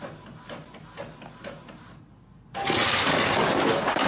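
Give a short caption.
Printer working with faint, regular ticking.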